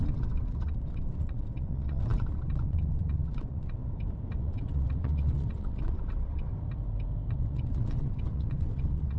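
Lorry engine and road rumble heard from inside the cab while driving at low speed, a steady deep rumble with frequent light clicks and rattles over it.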